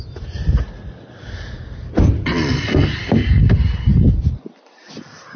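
A pickup truck's rear door latch clicking open about two seconds in, followed by knocks and handling noise as the door is swung open; the sound drops out suddenly near the end.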